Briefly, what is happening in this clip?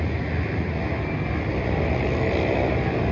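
Race car engines running on the circuit: a continuous mass of engine noise that swells and eases as cars travel around the track.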